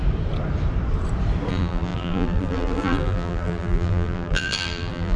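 Metal fork clinking against a ceramic plate, with one clear ringing clink about three-quarters of the way through, over a steady low background hum.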